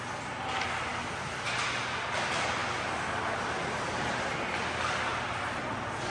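Steady ice-hockey game noise in an arena: play and crowd blended into one continuous din, with a few brief louder scrapes about one and two seconds in.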